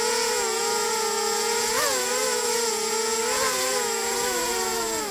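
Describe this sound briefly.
Wasp 280 FPV quadcopter's electric motors and propellers whining steadily, heard close from its onboard camera.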